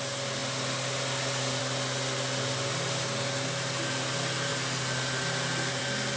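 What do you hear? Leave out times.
Electric disc sander running steadily, sanding end-grain wood samples on a 500-grit foam abrasive disc, with a constant motor whine.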